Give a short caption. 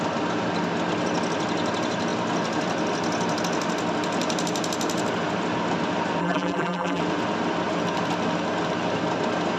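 Metal lathe running steadily, its chuck spinning while the cutting tool turns a small fibre part, with a constant motor hum under the machining noise.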